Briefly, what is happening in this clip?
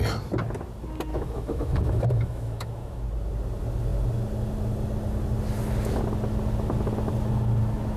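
Inside a parked car: a steady low rumble.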